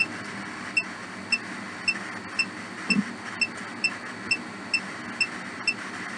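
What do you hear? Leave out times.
Ghost-box (spirit box) app running.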